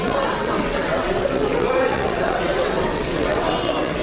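Crowd chatter echoing in a large hall: many people talking at once, no single voice standing out, at a steady level.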